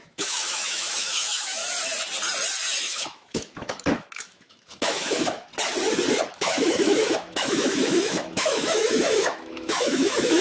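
Right-angle die grinder with an abrasive disc running against the steel hub face of a rear axle flange, cleaning off rust and scale: a high hissing whine that is cut off and restarted several times, with a lower wavering grinding tone in the second half as the disc bears on the metal.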